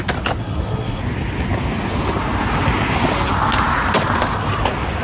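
Skateboard wheels rolling on concrete, the rolling growing louder, then two sharp clacks of the board about three and a half seconds in, the second much the loudest: the board popped for a trick and landing.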